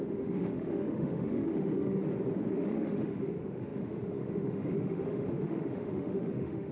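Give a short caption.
Passenger train running at speed, heard from on board: a steady rumble of the wheels on the rails, with faint clicks.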